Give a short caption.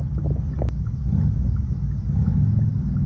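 Low, steady vehicle engine rumble while idling in stopped traffic.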